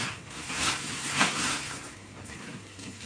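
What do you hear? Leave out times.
Stacked plastic egg trays handled and knocked together, giving sharp clicks and crackles.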